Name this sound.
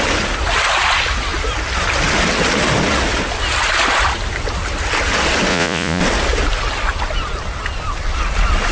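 ocean waves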